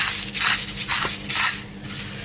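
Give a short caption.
Pepper grinder grinding black pepper.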